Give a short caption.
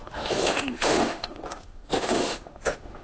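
Biting and chewing juicy ripe star fruit (carambola): wet crunching.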